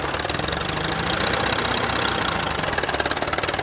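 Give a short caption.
Vintage steel-wheeled tractor's engine running steadily while it pulls a plough through a field.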